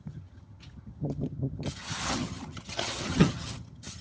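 Rustling and scuffing with soft knocks as a person moves a handheld phone around a boat trailer and over piled gear. It is faint for the first second or so, then a dense rustling starts suddenly about two seconds in, with the loudest knock past three seconds.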